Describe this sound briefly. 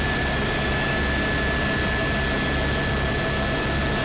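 Helicopter turbine engine and rotor heard from inside the cabin in flight: a loud, steady drone with a rapid low throb from the rotor and a few steady whining tones above it.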